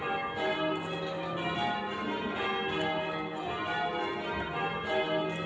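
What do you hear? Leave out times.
A ring of church tower bells being rung in changes, the bells striking one after another in a steady, unbroken rhythm. The bells are heard from the ringing chamber beneath them.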